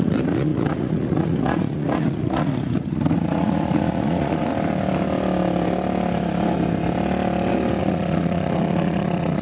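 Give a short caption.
ATV engines idling at a dirt drag strip start line.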